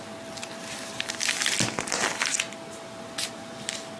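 Plastic binder pages of a trading-card binder crinkling as a page is turned: a burst of crackles in the middle, loudest about two seconds in, then a few single crackles near the end.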